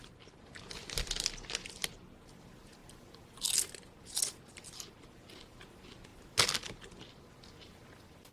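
Lay's potato chips being bitten and chewed close to the microphone: crisp crunching in scattered bursts, with a few louder crunches.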